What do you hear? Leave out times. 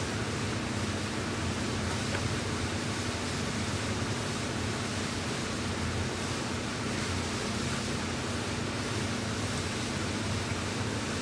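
Steady hiss of shop background noise with a faint low hum underneath.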